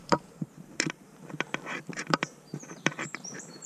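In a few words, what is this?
footsteps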